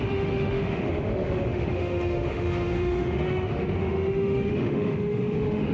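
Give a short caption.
Sport motorcycle engine under way at road speed, with heavy wind noise on the microphone.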